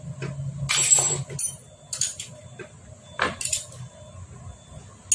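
Hand tools and metal engine parts clinking against a Hero Splendor Plus engine's casing during assembly: a series of sharp metallic clinks, the loudest a short rattling clatter about a second in.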